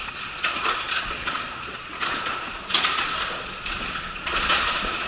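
Footsteps on a hard corridor floor, a clack about once a second, with the rolling of a wheeled suitcase, over a faint steady high hum.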